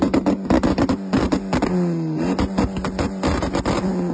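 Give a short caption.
Turbocharged Honda F20B engine in a mid-engine CRX revving hard, its pitch climbing and dropping several times.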